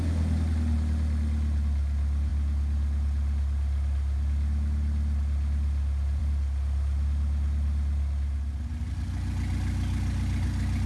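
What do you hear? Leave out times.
Saturn car engine running on a lawnmower carburetor, blipped by hand at the throttle so that it revs up and drops back several times.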